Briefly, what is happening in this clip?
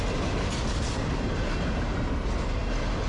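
Freight train of flatcars carrying large box containers rolling past close by: a loud, steady rumble of steel wheels on rail, with scattered clicks as the wheels run over rail joints.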